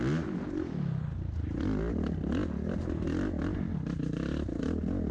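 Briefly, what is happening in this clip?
Kawasaki racing dirt bike's single-cylinder four-stroke engine ridden hard, revving up and dropping back over and over as it is shifted through the gears, easing off the throttle briefly a few times. Heard close from the rider's helmet, with wind noise and rattling over rough ground.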